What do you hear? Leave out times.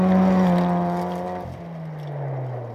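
Rally cars driven flat out on gravel roads, their engines at high revs. The engine note drops and climbs again and again as the cars shift gear, lift off and accelerate through corners. The sound changes abruptly several times as one clip of a car cuts to the next.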